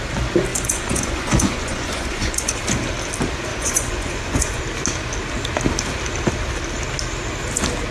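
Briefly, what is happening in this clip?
Old English sheepdog puppy pawing and pouncing at a mechanical ball toy on a fabric dog bed: irregular soft pats and scuffles with scattered light clicks.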